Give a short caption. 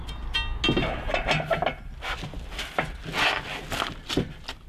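Irregular knocks and metallic clinks of a steel pry bar and hand tools against a tractor's steel wheel rim and dual-wheel clamps as the dual wheel is fitted.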